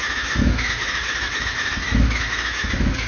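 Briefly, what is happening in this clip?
1999 Yamaha R6's 600 cc inline-four turned over on its electric starter, with a steady whine, on its first start after a rebuild. After a brief pause it cranks again and catches unevenly.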